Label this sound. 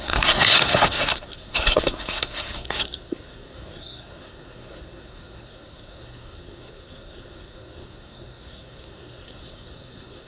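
camera handling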